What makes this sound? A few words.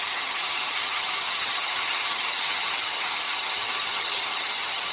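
electric drill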